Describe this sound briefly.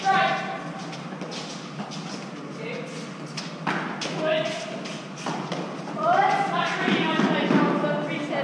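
Eton Fives rally.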